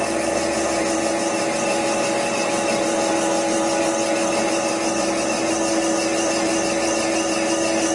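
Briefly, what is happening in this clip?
Bridgeport milling machine running.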